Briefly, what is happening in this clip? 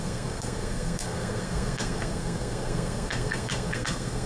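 About ten sharp clicks at a computer, scattered.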